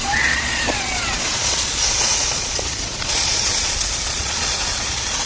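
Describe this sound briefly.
Fat sizzling and spitting as whole chickens roast on spits over a fire, a steady hiss with an occasional pop.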